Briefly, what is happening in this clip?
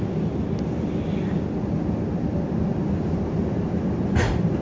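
A 1947 St. Louis Car Company PCC streetcar running along the track, heard from inside the car.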